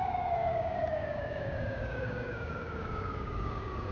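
A siren winding down: one long tone sliding slowly lower in pitch over a low rumble.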